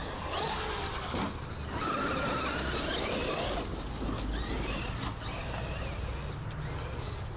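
Traxxas X-Maxx electric RC monster truck driving, its brushless motor whining and wavering up and down in pitch for a couple of seconds. Before that come two sharp knocks, the second one the loudest sound.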